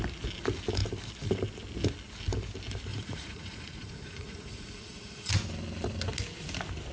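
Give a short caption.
Grundig CB 100/E cassette tape drive being handled: light knocks and rattles from its metal chassis.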